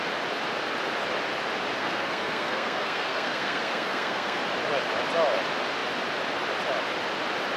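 Steady rush of the Umpqua River flowing close by, with faint, distant voices talking briefly about five and seven seconds in.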